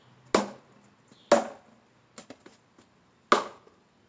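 Talwar striking a tape-wrapped wooden pell: three hard strikes, the first two about a second apart and the third two seconds later, with a quick run of lighter taps in between.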